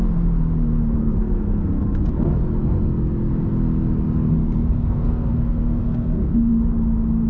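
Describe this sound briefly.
Corvette C8's V8 engine heard from the cabin on the move.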